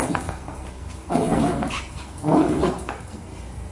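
Toy poodle puppy growling in play: two short, rough growls a little over a second apart, after a few light clicks near the start.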